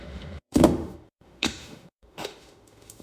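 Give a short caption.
A quick-cut run of short kitchen cleaning sounds: knocks, taps and clicks of bottles, a kettle switch and objects handled at a stainless steel sink.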